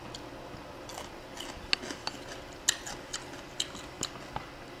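Close-miked eating sounds: chopsticks and a spoon clicking against a bowl of steamed fish, mixed with chewing. There is a run of about a dozen small sharp clicks, irregularly spaced.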